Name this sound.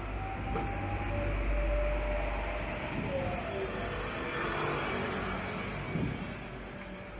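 rumble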